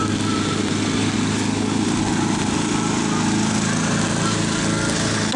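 A steady low machine hum, like an engine running, holds at an even level throughout. A woman's voice begins just before the end.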